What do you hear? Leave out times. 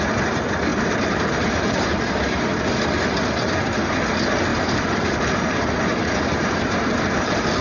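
Tractor's front-mounted snow plow blade scraping along the packed snow and ice of the road over its engine, loud and steady.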